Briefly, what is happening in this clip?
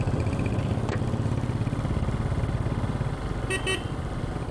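Hero XPulse motorcycle engine running on the move.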